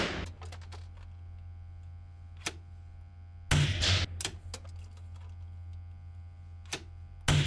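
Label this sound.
rifle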